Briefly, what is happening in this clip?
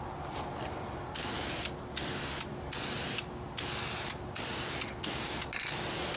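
Aerosol can of Krylon Fusion satin spray paint hissing as it sprays.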